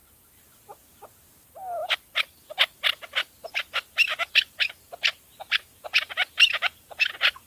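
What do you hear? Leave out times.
Chukar partridge calling.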